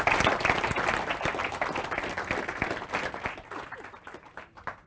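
Audience applauding, a dense patter of many hands clapping that thins out over the last couple of seconds and dies away.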